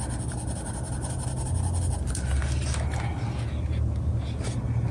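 Colored pencil scratching on coloring-book paper, pressed hard to burnish a green layer, over a steady low hum, with one sharp click near the end.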